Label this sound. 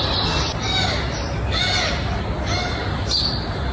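bird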